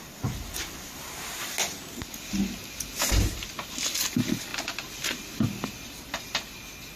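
Scattered light clicks and knocks of flat metal kebab skewers being handled and laid across the rim of a metal tray of charcoal, with one duller knock about halfway through.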